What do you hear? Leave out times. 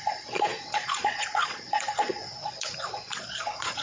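A person chewing green nhót (oleaster) fruit in chili sauce, with many small irregular wet clicks.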